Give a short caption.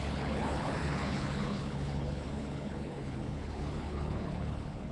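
Street traffic on a wet road: a bus passes close, its engine rumbling and its tyres hissing on the wet tarmac.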